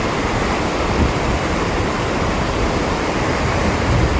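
Rushing, churning water of a ship's wake behind the stern, a steady even hiss of foam and sea.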